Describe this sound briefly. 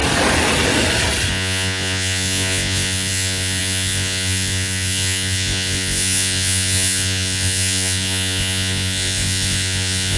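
Gas torch flame hissing steadily as it heats a copper refrigerant-line fitting on an evaporator coil for soldering.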